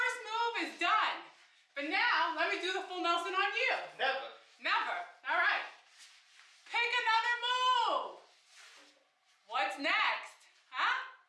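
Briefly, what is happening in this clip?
Speech: a high-pitched voice calling out in short bursts.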